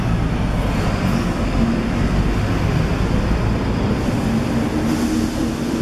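Diesel city bus engine running with a steady low rumble as the bus pulls away; the sound cuts off abruptly near the end.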